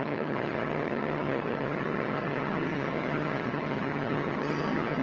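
Loud, steady rumbling noise from a TV news report's soundtrack played over a hall's loudspeakers, with no narration.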